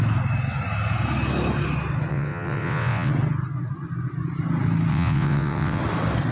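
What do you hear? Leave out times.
Road traffic, motorcycles and cars passing one after another over a steady low engine rumble.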